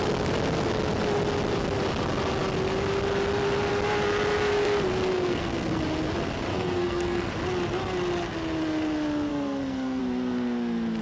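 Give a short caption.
Kawasaki ZX-10R superbike's inline-four engine at racing revs, heard onboard over wind noise.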